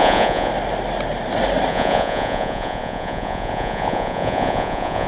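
Shallow water sloshing and washing around the wheels of a van and a boat trailer as they reverse into the river to launch the boat, over a low, steady engine hum.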